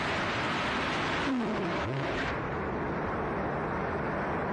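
SpaceX Raptor methane rocket engine firing with a loud, steady roar, then shutting down about one and a half seconds in, with brief falling and rising tones as it cuts off. A duller rushing noise carries on after the cutoff while vapour vents from the nozzle.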